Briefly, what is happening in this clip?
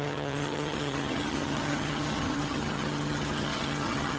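Freightliner cabover pulling semi with a Caterpillar diesel pulling the sled at full throttle.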